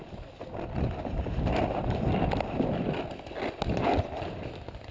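Bracken and branches brushing and rustling against someone pushing through them on foot, building after about a second and easing near the end, with a few sharp snaps in the middle.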